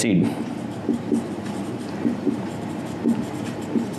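Marker pen writing on a whiteboard: a run of faint, short strokes. A man's voice trails off at the very start.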